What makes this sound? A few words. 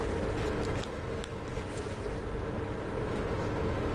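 room noise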